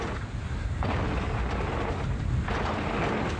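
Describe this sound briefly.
Mountain bike being ridden down a trail: wind rumbling on the bike-mounted or helmet camera microphone.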